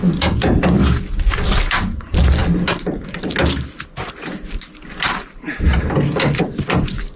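High-lift jack being worked to lift a heavy stuck pickup: an irregular run of sharp metallic clacks and knocks, several a second, with low thuds under some of them.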